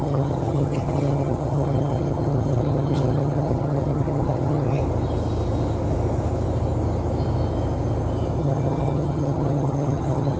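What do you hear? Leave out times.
Car engine idling while the car waits at a junction, heard from inside the cabin as a steady low rumble.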